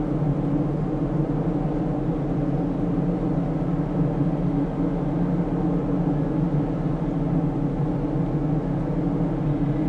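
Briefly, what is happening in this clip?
Steady low drone of a large ship's engines and machinery, heard from on board.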